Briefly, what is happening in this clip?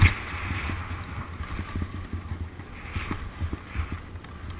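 Skis hissing through off-piste snow in swishing surges as the skier turns, with wind rumble on the action-camera microphone and a few sharp knocks.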